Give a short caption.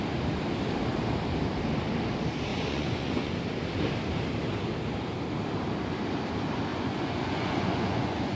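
Black Sea surf breaking and washing onto a boulder-lined shore.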